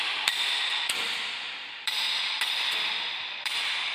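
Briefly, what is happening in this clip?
A series of irregular hammer blows, about ten, with a continuous hiss underneath, during repair work on a feed grinder part.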